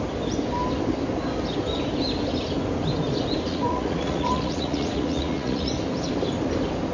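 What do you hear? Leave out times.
Small birds chirping in short, scattered calls throughout, over a steady low background rumble.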